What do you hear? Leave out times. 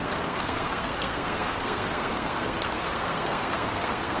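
Steady rain falling on a surface: an even hiss with many small, sharp drop ticks scattered through it.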